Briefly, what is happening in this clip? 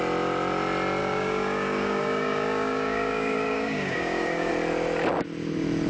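Kawasaki Ninja 250R's parallel-twin engine accelerating through the gears: the pitch climbs and drops sharply at each of three upshifts.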